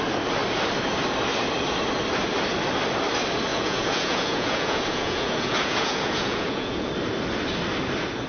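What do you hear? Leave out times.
PATH PA5 subway train pulling out of an underground station: rumble and clatter of the wheels, with a steady high whine over it for the first part.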